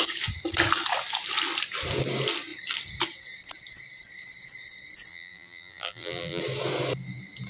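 Hands rubbing and squeezing wet chopped urad bean leaves in water in a metal pot, making irregular short splashes and squelches.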